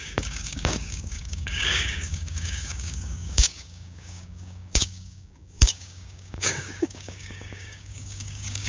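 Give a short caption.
Comet bang snaps (Knallerbsen) cracking on asphalt as they are thrown down one after another.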